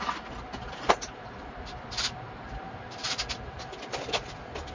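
Near-quiet room tone with faint handling noises: a click about a second in, brief rustles around two and three seconds in, and a light knock near the end, as a piece of OSB board and small hardware are picked up and carried.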